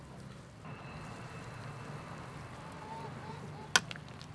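Soup boiling in a metal pot with a steady low rumble, then a metal ladle clinks sharply against the pot about three and a half seconds in, followed by two lighter clinks near the end.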